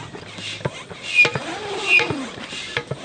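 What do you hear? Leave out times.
Tall hand pump inflating an inflatable air tent.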